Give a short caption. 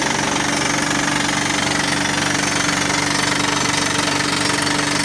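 Ingersoll-Rand ECM-360 crawler rock drill hammering a hole into a boulder: a loud, steady, rapid percussion.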